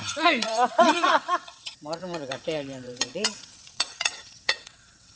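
Bread omelette frying in an aluminium pan over a wood fire, with a metal spatula scraping and turning it; a few sharp taps of the spatula on the pan come in the second half. Over the first half a man's voice calls out in drawn-out, rising and falling tones without clear words.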